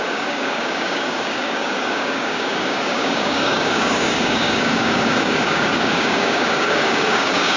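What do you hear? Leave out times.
EF66 electric locomotive hauling a container freight train through at speed.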